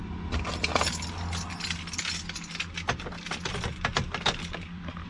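A bunch of keys jangling, a run of light metallic clinks and clicks for about five seconds, over a steady low hum, as the keys are handled at the steering column to switch the truck's key on.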